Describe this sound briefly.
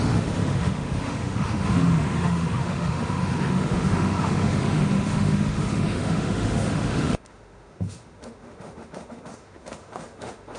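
A loud, steady din of voices and general noise in a busy indoor shopping mall.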